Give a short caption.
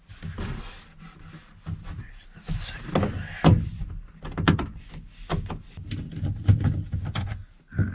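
Screwdriver backing screws out of the bottom of a 1973 GMC truck's door panel: irregular clicks, scrapes and knocks of metal on screws and panel.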